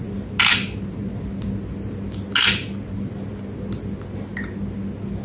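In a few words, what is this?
phone handling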